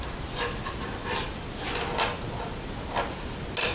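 Soft rubbing and rustling of cotton string being wound by hand around a thin wooden dowel, with a sharper click near the end.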